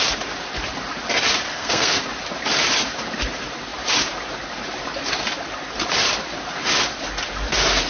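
A stalk broom sweeping bare dirt ground: short irregular swishing strokes, about one every half second to second.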